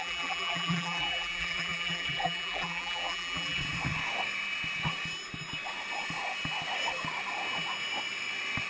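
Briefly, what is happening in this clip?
Leaf blower running steadily.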